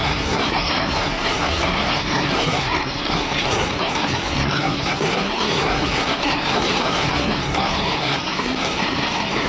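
Heavy hail and rain pelting down, a dense, steady hiss of hailstones striking the ground and nearby surfaces.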